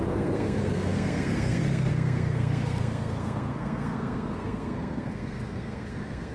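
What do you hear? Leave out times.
A motor vehicle passing by.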